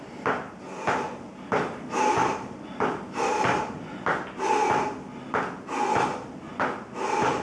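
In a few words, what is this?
footsteps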